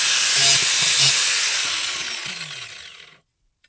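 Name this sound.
angle grinder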